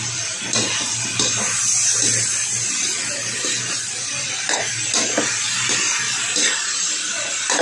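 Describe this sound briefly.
A metal spatula scraping and knocking against a stainless steel wok while vegetables and pork are stir-fried over a steady sizzle.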